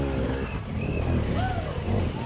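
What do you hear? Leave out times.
Dirt bike engines revving up and down unevenly as riders pick their way up a rocky climb, with spectators talking and calling out throughout.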